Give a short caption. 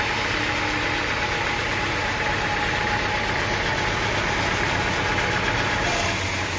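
Band sawmill running and sawing a teak log: a steady whir of the band blade cutting through the wood over the hum of the mill's drive.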